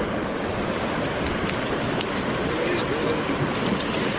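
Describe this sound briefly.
Steady rushing of a high river swollen with snowmelt, its water pouring through rapids in an even, unbroken wash.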